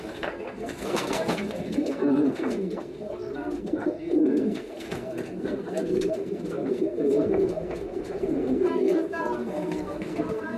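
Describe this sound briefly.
Fancy domestic pigeons cooing continuously in a loft.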